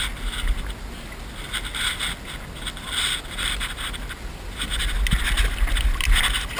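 Soft water splashing and sloshing at the boat's side as a small white sturgeon thrashes at the surface while held on the line, over a low rumble. A sharp click about six seconds in.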